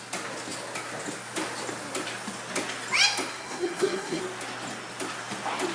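A small child's high squeal rising sharply about halfway through, with short cooing vocal sounds near the end, over repeated light knocks from the bouncing doorway jumper.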